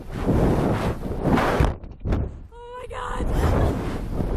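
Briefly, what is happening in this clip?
Two girls screaming in repeated loud bursts while being flung on a reverse-bungee slingshot ride, with heavy wind rushing over the microphone.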